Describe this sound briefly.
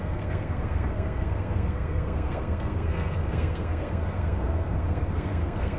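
A steady low rumbling hum throughout, with faint scattered clicks and rustles of hands handling garlic and kitchen items.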